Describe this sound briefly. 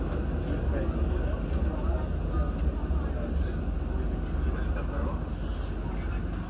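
Interior of a moving tram car.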